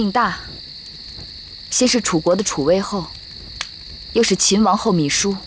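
Crickets chirring steadily as a night-time background, under a woman's spoken dialogue.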